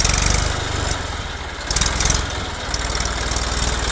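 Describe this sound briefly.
Tractor engine sound running steadily with a low hum.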